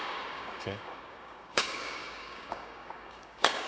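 Badminton racket striking a shuttlecock on drive shots, twice, about two seconds apart: each a sharp crack that rings out in a large hall.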